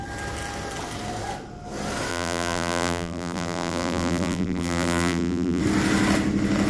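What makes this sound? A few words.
gear motor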